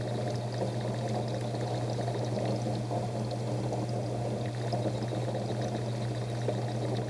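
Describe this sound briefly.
Aquarium water pouring and splashing steadily, over a low steady hum.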